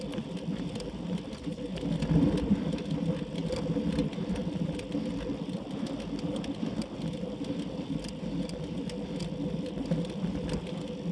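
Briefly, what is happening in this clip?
Road bicycle riding at speed: a steady whir of tyres and drivetrain on asphalt, heard through a bike-mounted action camera.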